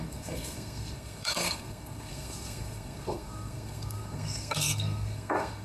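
Metal spoon clinking and scraping against a ceramic plate as beans are spooned out. There are a few sharp clinks, the loudest about one and a half seconds in and two more near the end, over a faint low hum.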